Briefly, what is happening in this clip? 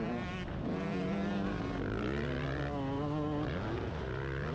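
2022 Yamaha YZ125's two-stroke single-cylinder engine being ridden hard, its note climbing and dropping several times as the rider accelerates and shifts.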